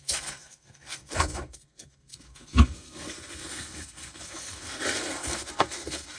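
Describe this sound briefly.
Styrofoam packing and a plastic bag rustling and rubbing as a flat-screen monitor is unpacked by hand, with scattered knocks and a few louder thumps as the foam and monitor are set down.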